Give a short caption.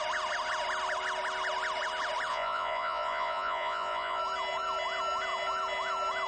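Fire engine sirens, several sounding at once.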